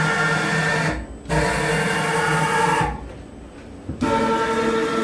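Axis drive motors of a home-built concrete CNC milling machine making short moves: a steady whine of several fixed tones in runs of about a second and a half, stopping briefly between them, four runs in all.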